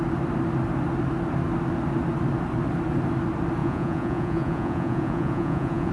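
Airliner cabin noise in flight: a steady drone of engines and rushing air heard from inside the cabin, with a low hum holding one pitch.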